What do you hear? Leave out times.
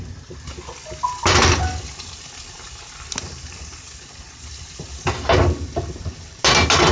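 Kitchen dishes, pans and utensils clattering as they are handled, in short irregular bursts with quieter stretches between.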